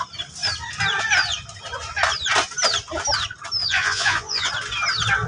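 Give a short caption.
Chickens clucking and calling continuously at feeding time.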